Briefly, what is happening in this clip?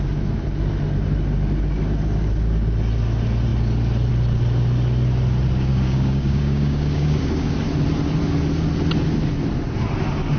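Car engine and road noise heard from inside the cabin while driving.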